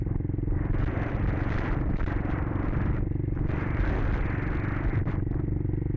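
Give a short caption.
Kawasaki Bayou 220 ATV's single-cylinder four-stroke engine running steadily as it drives across grass. Wind rushes over the microphone in repeated gusts on top of it.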